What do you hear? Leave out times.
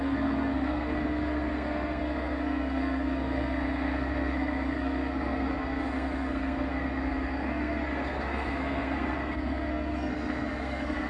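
A steady machine hum with a low whining tone that steps up and down in pitch a few times.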